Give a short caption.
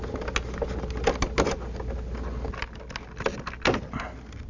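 Wire harness plugs being worked loose and unplugged from a refrigerator dispenser control board: faint plastic clicks and rattles, with a few sharper clicks.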